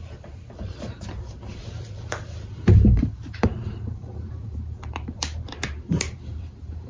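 Handling clicks and taps of a plastic shipping cup and long tongs as the cup's lid is worked loose, with a louder dull thump about two and a half seconds in and a quick run of clicks later on.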